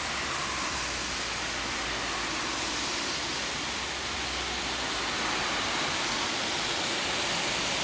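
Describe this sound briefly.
Road traffic on wet asphalt.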